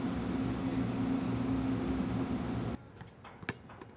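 Steady room hum of ventilation noise with a low drone. It cuts off suddenly about three seconds in, leaving a much quieter background with a single sharp knock near the end.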